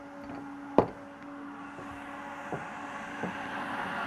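A single sharp knock about a second in, likely the glass oil bottle being set down on a shelf, over a faint steady hum. A soft hiss builds toward the end.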